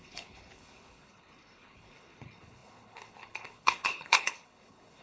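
Plastic hand lemon juicer being worked: faint squeezing and handling sounds at first, then a quick run of sharp plastic clicks and knocks about three and a half seconds in as the reamer top is lifted off the juice cup.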